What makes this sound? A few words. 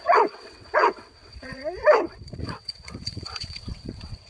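dog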